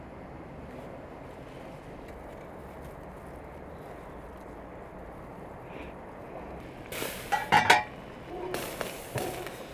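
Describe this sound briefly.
Scattered clinks and light knocks of china plates, glasses and cutlery being set down on a cloth-covered table.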